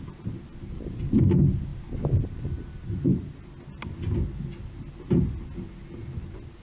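Dull, irregular thuds and knocks, roughly a second apart, of a brushtail possum moving over loose corrugated-iron roof sheeting; the loudest knock comes about a second in.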